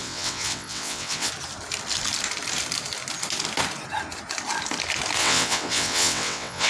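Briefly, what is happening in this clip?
Plastic wrapping crinkled and torn open by hand, a steady rustle with several sharper rips.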